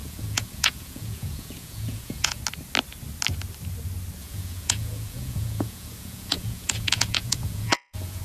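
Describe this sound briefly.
Handling noise on a handheld camera's microphone: a low steady rumble with scattered sharp clicks and ticks.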